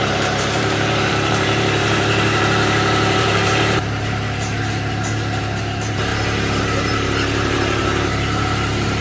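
Engine of a loader fitted with pallet forks, running steadily at an even speed. Its sound shifts abruptly and slightly quieter about three and a half seconds in, then again about five and a half seconds in.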